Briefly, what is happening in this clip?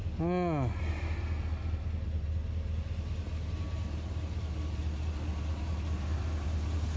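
Freshly swapped engine in a Chevrolet Silverado pickup idling steadily at operating temperature.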